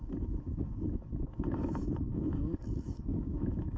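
Wind buffeting the microphone, a heavy low rumble throughout, with faint scattered clicks.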